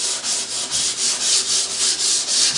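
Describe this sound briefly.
Hand sanding of a wooden pine bench panel.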